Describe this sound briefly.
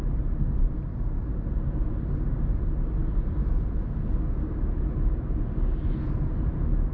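In-cabin driving noise of a 2019 Volkswagen Polo with the 1.0-litre three-cylinder 80 hp petrol engine: a steady low rumble of engine and tyres on the road.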